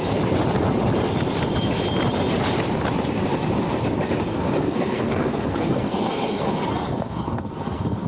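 A goods train of BCNA covered wagons rolling past close by, its steel wheels clattering on the track. The noise eases off near the end as the last wagon and brake van go by.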